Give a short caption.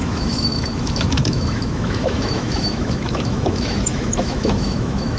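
Spinning reel's drag giving line in short, high-pitched bursts as a hooked sea trout pulls.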